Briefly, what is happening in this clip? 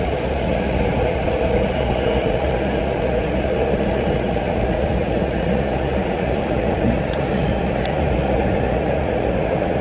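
Freight train of box wagons rolling through a station, a steady rumble and clatter of wagon wheels on the rails.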